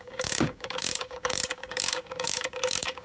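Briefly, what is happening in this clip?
Ratchet clicking as the tension adjuster of an ENDO EWF-9 spring balancer is turned with a socket ratchet wrench.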